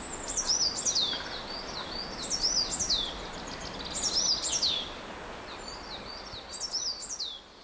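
Birdsong: repeated short phrases of high, quickly falling whistled notes every second or two, over a faint steady outdoor hiss, fading out near the end.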